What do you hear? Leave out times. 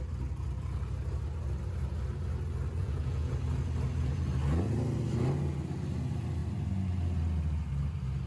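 Corvette V8 engine, running with its hood off: a steady idle.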